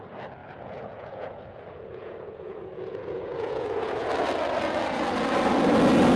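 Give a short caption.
Belgian Air Force F-16 Fighting Falcon's Pratt & Whitney F100 turbofan in afterburner, flying past.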